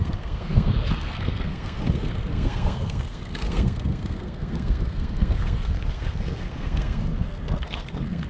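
Wind buffeting the microphone as a steady low rumble, with water lapping against the small craft.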